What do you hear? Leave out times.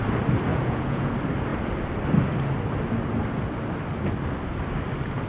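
Wind buffeting the microphone over steady surf and breaking waves, with the low drone of a Vandutch motor yacht's engines and the rush of its hull pushing through the chop.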